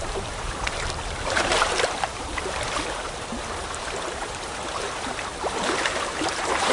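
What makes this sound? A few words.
pen on paper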